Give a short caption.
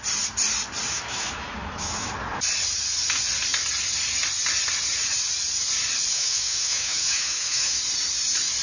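Aerosol can of Rust-Oleum Ultra Cover high-gloss black spray paint hissing as a light coat goes on: a run of short bursts.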